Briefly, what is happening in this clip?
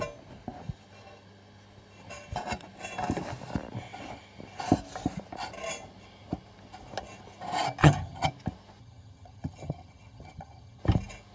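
Close handling noise.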